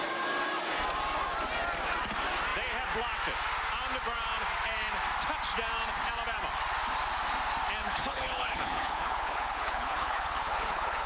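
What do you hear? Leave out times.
Large stadium crowd cheering and shouting, a dense steady din of many voices.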